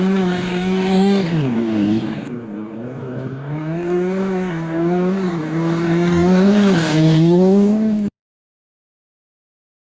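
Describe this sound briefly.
Peugeot 106 engine and tyre noise heard inside the cabin while driving over rough dirt, a loud steady low drone.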